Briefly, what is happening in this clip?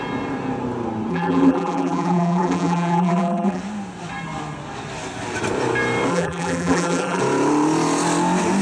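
Renault Clio RS Cup race car engine revving hard and dropping back over and over, as the car accelerates, shifts and lifts off through the slalom.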